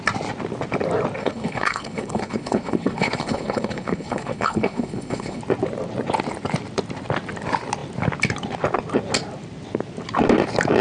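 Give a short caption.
Close-miked eating sounds of a spoonful of cream mixed with blue Uzbek clay being eaten: wet chewing and mouth smacks with many sharp, irregular crackles.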